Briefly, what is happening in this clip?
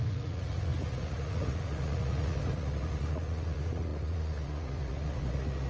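1999 Chevy Silverado 1500's engine breathing through a Flowmaster muffler welded in place of the factory muffler, with the catalytic converters still in place.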